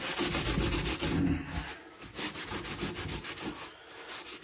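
Cloth rag scrubbed quickly back and forth over the painted sheet-metal cowling of a BSA stationary engine, rubbing at a stuck-on sticker. The strokes come in two runs with a short pause about two seconds in, and fade to lighter rubbing near the end.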